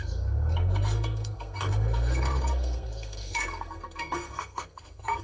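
Metal clinking and scraping as a small turbo-whistle insert is pushed and worked into the outlet of a tractor's exhaust pipe by hand. There is a low rumble in the first half and a run of short clicks in the second half.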